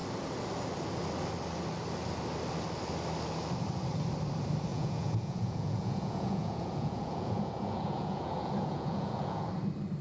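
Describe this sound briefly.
Piston engine and rushing air heard from inside the cabin of a single-engine light aircraft landing on a dirt airstrip.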